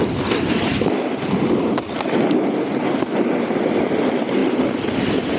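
Snowboard sliding and scraping over packed snow, with wind rushing over the microphone as the rider moves. It is a steady noise with a few faint clicks.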